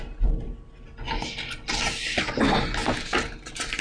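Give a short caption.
Paper rustling and small clicks as the pages of a picture book are handled and a page is turned.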